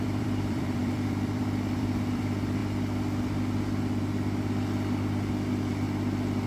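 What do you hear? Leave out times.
Atlas Copco XA 420 towable diesel air compressor running steadily: an unchanging engine drone with a strong low hum and no change in speed.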